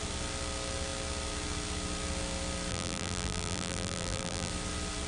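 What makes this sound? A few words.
electrical hum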